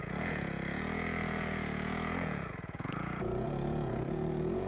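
Honda CRF450R's single-cylinder four-stroke engine revving up and down repeatedly, held at higher revs for a second or two each time, as the dirt bike works through deep snow.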